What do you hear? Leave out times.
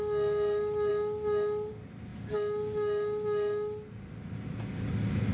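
Train air horn.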